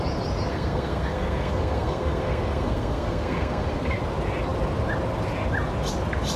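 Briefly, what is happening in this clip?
Songbirds singing in spring woodland over a steady low background rumble.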